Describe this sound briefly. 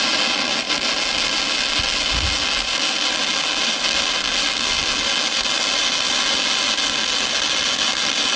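Flux-core MIG welder arc crackling steadily while a bead is run to fill a V-groove in a broken steel loader fork.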